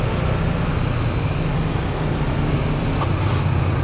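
Motorcycle engine running steadily at low road speed, a constant low drone with road noise.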